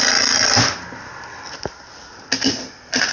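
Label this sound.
cordless drill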